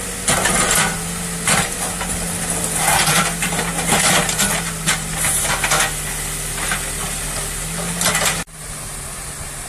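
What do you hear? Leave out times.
Backhoe loader's diesel engine running, its note rising and dropping as the hydraulics work, with repeated short clanks and scrapes of the bucket on broken asphalt slabs.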